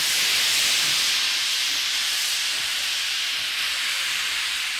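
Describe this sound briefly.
Victorian Railways K class steam locomotive K153 pulling away.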